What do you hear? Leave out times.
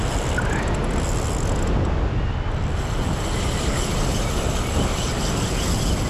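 Surf breaking and washing over coastal rocks, a loud, steady rush heaviest in the lows, with wind buffeting the microphone.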